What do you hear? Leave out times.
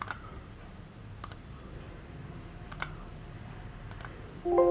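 A few faint computer mouse clicks.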